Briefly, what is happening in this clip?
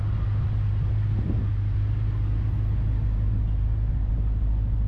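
Steady low rumble of a car cruising at parkway speed: tyre and engine noise heard from inside the cabin. Other traffic swells past a couple of times.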